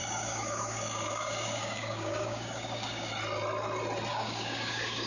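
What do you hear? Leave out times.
Diesel engine of a JCB 3DX backhoe loader running steadily while it works its hydraulic digging arm, with a few sharp knocks.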